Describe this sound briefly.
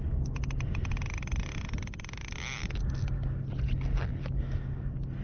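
Conventional fishing reel cranked fast to bring in a hooked fish.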